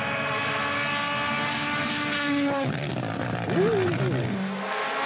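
Rally car's turbocharged engine passing on a tarmac stage, a steady engine note for about three seconds. It then comes off the throttle with a rough stretch of exhaust pops and bangs, and the steady note returns near the end.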